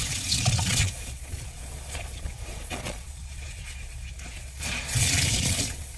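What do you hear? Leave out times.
Soaked, sudsy bath sponges squeezed by rubber-gloved hands.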